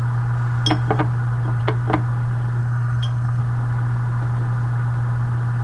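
A paintbrush tapping against hard containers while watercolour is rinsed and loaded: about five light clicks in quick succession starting about half a second in, then one faint tick, over a steady low hum.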